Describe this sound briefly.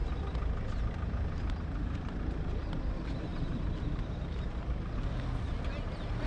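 Off-road SUV engine running. Its note holds steady.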